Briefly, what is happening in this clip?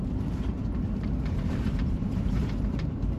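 Steady low rumble of a vehicle cruising at highway speed: road and wind noise heard from inside the cab.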